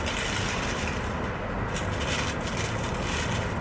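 Steady low outdoor rumble with a few faint rustles of cut zinnia stalks being handled.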